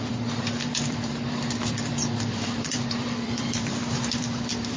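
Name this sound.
noodle press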